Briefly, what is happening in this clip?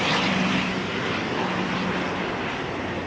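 Airbus A350-900 airliner's Rolls-Royce Trent XWB turbofans on landing approach: steady jet noise that fades as the aircraft moves away, its hiss dying out first.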